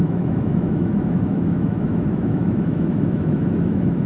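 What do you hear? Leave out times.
Steady cabin noise of a Boeing 737-800 in flight: the even rush of air over the fuselage and the drone of its CFM56 turbofan engines, with a low steady hum underneath.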